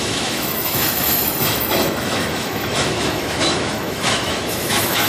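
Freight train boxcars rolling past close by: a steady rumble of steel wheels on rail, with irregular clacks as the wheels cross rail joints. A faint high squeal comes in for about a second, a little after the start.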